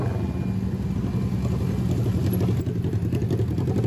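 Motorcycle engines running at low speed as sportbikes ride in, the engine note rising briefly near the start.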